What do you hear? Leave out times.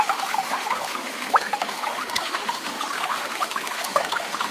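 Steady trickling, babbling water with many small splashes, thin and without any deep rumble.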